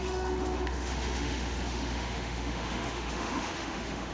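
A nearby road vehicle's engine running as a steady low hum, which fades about three seconds in. Near the end there is a faint splash as a snakehead strikes a frog lure on the surface.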